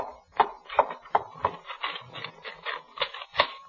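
Manual typewriter keys being struck in an uneven run of clicks that grows quicker, with a short ringing tone near the end.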